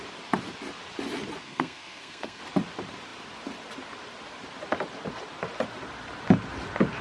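Goats on a weathered wooden playhouse roof making irregular light knocks and taps, several over a few seconds, with the loudest knock near the end.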